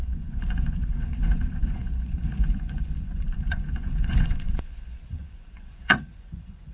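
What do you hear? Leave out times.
Road and engine noise inside a moving pickup truck's cabin.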